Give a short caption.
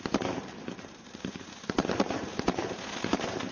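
Brothers Pyrotechnics Swords of Fire Category 3 combination roman candle firing shot after shot.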